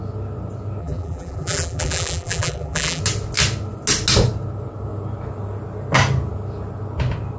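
Chinese cleaver chopping a raw carrot on a cutting board: a quick, uneven run of sharp knocks from about one to four seconds in, then one louder chop a couple of seconds later.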